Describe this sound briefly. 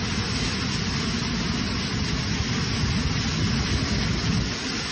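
Muddy wadi floodwater pouring over a rocky ledge: a steady, heavy rush of water with a deep rumble, starting after a brief break.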